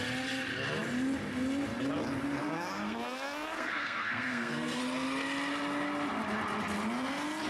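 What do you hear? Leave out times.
BMW rally cars drifting sideways through corners: engines revving up and down again and again.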